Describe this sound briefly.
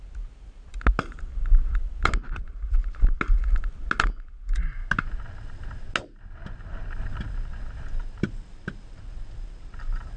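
Wind buffeting the camera's microphone as an uneven rumble.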